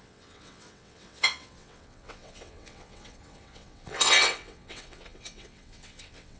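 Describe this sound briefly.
Crockery and cutlery clattering on a kitchen counter.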